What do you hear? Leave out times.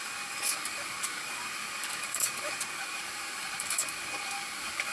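Light metal clicks and taps, about a dozen at irregular intervals, from hand work on the generator cover of a Suzuki DR-Z400 engine as the cover and its bolts are fitted.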